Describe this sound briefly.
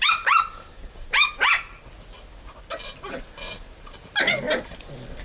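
Sealyham Terrier puppies yapping and barking in play: short, high-pitched yaps in quick clusters of two to five, several times over, with quieter stretches between.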